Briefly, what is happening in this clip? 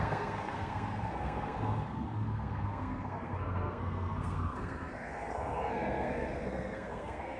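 Road traffic driving past close by: several cars and a pickup truck go by one after another, their tyre and engine noise swelling and fading in turn over a low engine hum.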